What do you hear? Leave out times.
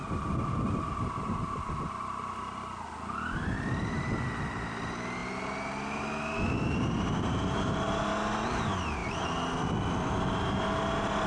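Triumph Tiger 800 XRt's three-cylinder engine slows and pauses.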